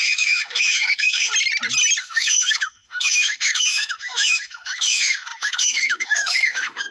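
Francolins (teetar) calling: a loud, shrill call repeated over and over, about two notes a second.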